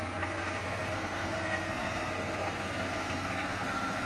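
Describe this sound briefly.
Large crawler bulldozer's diesel engine running hard as it pushes rocky earth.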